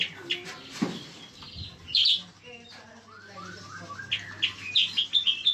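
Caged bayeman (cicak kurincang) songbird singing in sharp, high chirps. Near the end it breaks into a quick run of short falling notes, about five a second.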